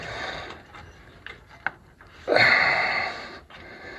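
A heavy exhale of effort, a breathy hiss about a second long that fades out, after a faint click about two seconds in.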